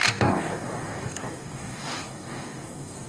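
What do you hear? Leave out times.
Scattered sharp clicks and knocks from handling a bipod-mounted rifle and shooting bags, with short snatches of low voices.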